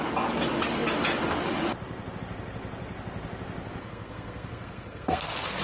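Kitchen clatter of dishes and utensils, then a steady low rumble of road traffic. Near the end a ladle strikes a wok once and food sizzles in it.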